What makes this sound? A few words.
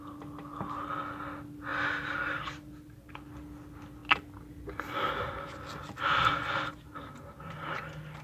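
breathing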